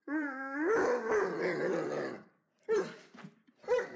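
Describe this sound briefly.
A Doberman vocalizing.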